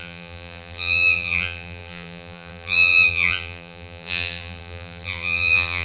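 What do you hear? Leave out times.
Pet parrot calling.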